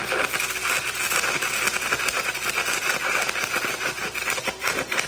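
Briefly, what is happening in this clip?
Stick welding arc of a 7018 electrode run at 800 amps.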